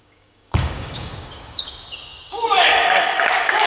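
Shouting voices in a large hall: a sudden loud outburst about a second in that slowly fades, then louder shouting that cuts off abruptly near the end.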